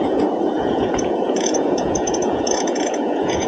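Steady rush of the river current, with light, scattered clicking and rattling from the spinning reel and tackle while a hooked trout is played.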